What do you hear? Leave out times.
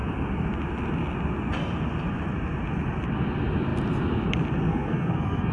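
Jet airliner engine noise: a steady rush that slowly grows louder.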